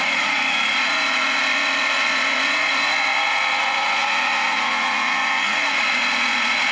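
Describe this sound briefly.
A Suzuki Gladius's 645 cc V-twin motorcycle engine running on the move, its revs rising and falling through the bends.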